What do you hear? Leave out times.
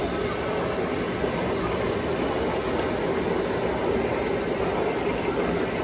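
Hot tub jets churning and bubbling the water in a steady, loud rush.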